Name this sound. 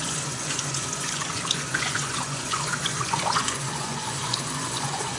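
water tap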